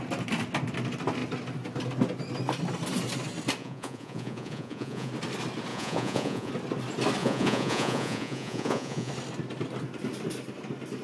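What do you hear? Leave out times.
AMF 8230 bowling pinspotter running: a steady mechanical clatter and rattle.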